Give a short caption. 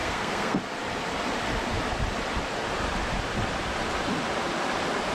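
Steady rushing noise of white water running over rocks into a lake, with no change in level.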